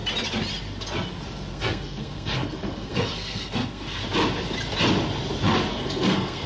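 Steam locomotive working slowly, with a regular beat of about three chuffs every two seconds that grows louder in the second half.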